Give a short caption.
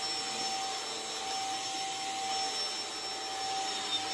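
Corded stick vacuum cleaner running steadily as its powered floor head is pushed over carpet, the motor giving a constant whine over the rush of suction.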